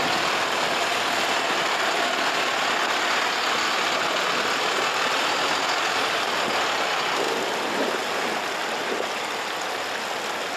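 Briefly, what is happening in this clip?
Mercedes-Benz Unimog U 4023's four-cylinder diesel engine running at low speed as the truck crawls over rocks through a shallow stream, mixed with the stream's rushing water.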